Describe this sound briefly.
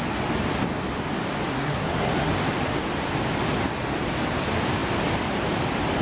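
Iguazu Falls.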